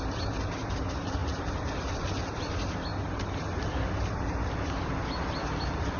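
Steady low background noise with a faint hum, small scattered ticks and a few brief high chirps.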